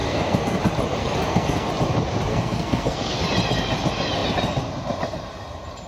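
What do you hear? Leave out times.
Train of coaches behind an Indian Railways electric locomotive rolling past, its wheels clattering over the rail joints.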